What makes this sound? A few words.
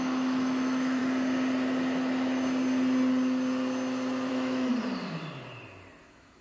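hand dryer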